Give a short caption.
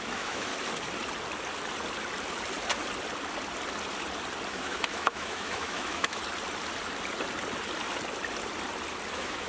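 Water rushing steadily in a field drainage ditch running high.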